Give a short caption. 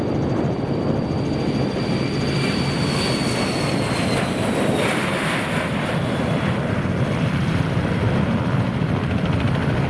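Twin rear-engined business jet taking off at full power. A loud continuous roar.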